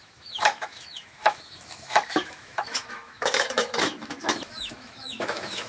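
Chickens clucking in short, sharp notes, with high falling peeps in between.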